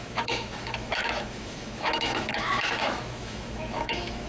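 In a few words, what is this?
hand tool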